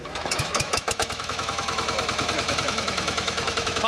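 Two-wheel tractor (motocultivator) engine pull-started with its recoil rope, catching within the first second and then running steadily with a rapid, even knock.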